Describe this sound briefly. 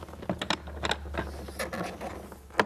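Irregular clicks, knocks and scraping as the SteraMist unit's hose is wrapped up and stowed against its hard plastic case, over a low steady hum.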